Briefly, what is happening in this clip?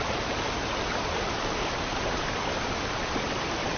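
Steady, even rushing noise, unchanging throughout, with no separate sounds standing out.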